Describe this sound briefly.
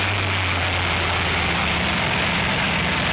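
Bounty Hunter monster truck's supercharged V8 running loud at a slow roll.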